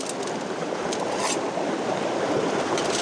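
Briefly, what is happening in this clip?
Fast stream water rushing over rocks, a steady noise.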